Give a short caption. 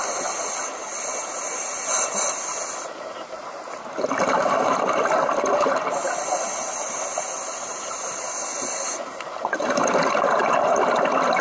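Scuba regulator breathing underwater, heard from the diver's own mask.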